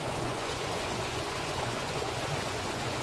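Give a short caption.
Mountain stream rushing over rocks in a small cascade.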